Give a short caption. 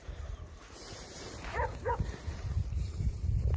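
A dog barking.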